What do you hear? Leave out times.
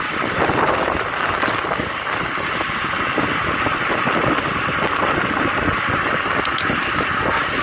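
Wind rushing over the microphone of a camera moving with a bicycle along a paved road, a steady rush with fluttering gusts.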